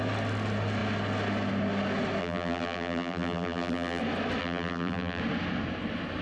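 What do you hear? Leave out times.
Four Rolls-Royce AE 2100 turboprops of a Lockheed C-130J Hercules, with six-bladed propellers, at climb power after takeoff.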